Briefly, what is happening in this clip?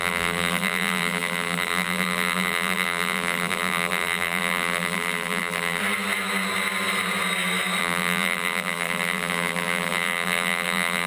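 Quadcopter's electric motors and propellers running in flight, heard close from a camera mounted on the craft: a loud steady hum whose pitch rises and falls slightly as the motors speed up and slow down.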